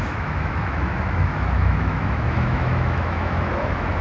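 A homemade firecracker's black-powder fuse burning down with a steady hiss, over a steady low outdoor rumble.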